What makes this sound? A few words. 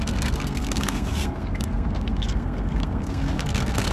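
paper wrapper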